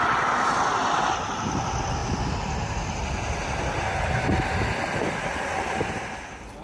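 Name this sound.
truck engine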